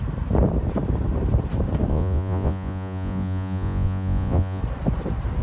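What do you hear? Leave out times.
Pacific National NR-class diesel-electric locomotives passing close by under power, a steady low engine rumble with scattered clicks from the running gear.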